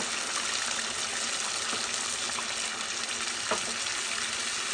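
Duck curry sizzling in a hot pot as water is poured in: a steady hiss of frying and running water, with a couple of light clicks.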